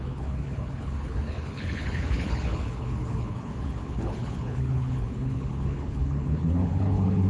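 Street traffic: motor vehicle engines running close by, with a short hiss about one and a half seconds in, and an engine rising in pitch as a vehicle speeds up near the end.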